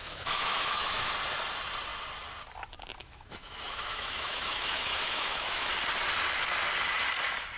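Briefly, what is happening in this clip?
Wooden rake dragged through unhulled paddy rice spread on woven straw mats, turning the grain for sun-drying.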